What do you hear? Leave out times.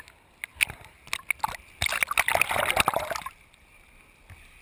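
Water splashing, sloshing and bubbling around a waterproofed action camera in rocky surf, heard muffled through its housing.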